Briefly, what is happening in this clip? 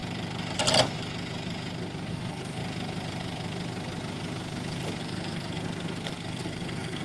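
Lorry engine idling steadily, with a few heavy thuds of oil palm fruit bunches being thrown up and landing on the lorry bed.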